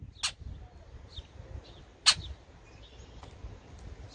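Birds calling outdoors with short, high, falling chirps every second or so, and two sharp clicks, the second, about two seconds in, the loudest sound.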